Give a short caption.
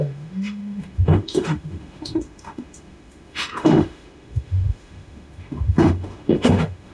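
Kitchen handling noise: about half a dozen separate knocks and clatters of containers and utensils being moved as seasoning is added to a tub of green onions, over a faint steady hum.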